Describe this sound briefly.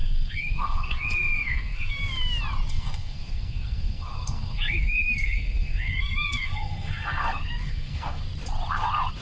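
Coyote yips and howls.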